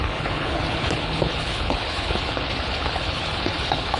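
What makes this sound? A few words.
rain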